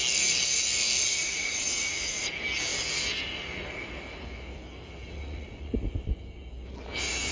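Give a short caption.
A loud, high-pitched buzzing hiss in two long stretches, each cutting in and out abruptly, over a faint low rumble.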